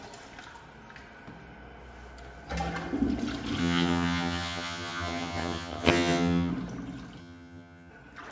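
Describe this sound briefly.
Water sloshing and gurgling in a clogged toilet bowl and its drain as the rubber cup of a plunger is pushed into the outlet, in several bursts.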